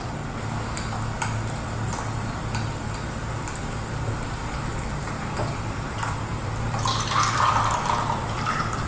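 Tea being poured from a porcelain gaiwan into a glass pitcher, a short splashing trickle about seven seconds in that lasts under two seconds.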